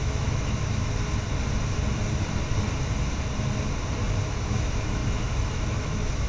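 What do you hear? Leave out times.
Claas Jaguar 970 self-propelled forage harvester chopping corn silage under full load: a steady drone from its MAN V12 engine and cutterhead, with a constant hiss above it.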